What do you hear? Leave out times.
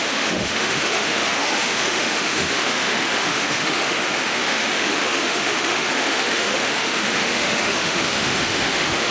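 Hailstorm: heavy hail and rain pouring down as a dense, steady hiss.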